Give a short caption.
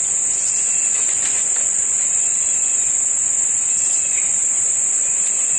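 Steady high-pitched drone of an insect chorus.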